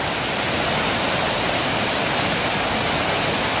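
Steady rushing noise of running water in a flooded concrete storm channel.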